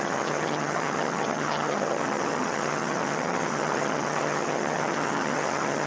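Floodwater rushing down a street in heavy rain: a loud, steady, even rushing of water and rain with no breaks.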